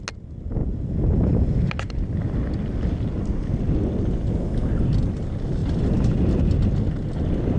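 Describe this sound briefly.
Wind rushing over the microphone and the rumble and rattle of a downhill mountain bike rolling fast over a dirt and gravel trail.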